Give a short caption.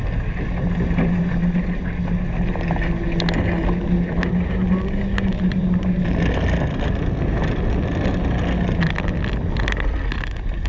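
Wind buffeting the microphone and water rushing past a Hobie Cat 16 catamaran under sail at speed, with a low steady hum that fades in and out.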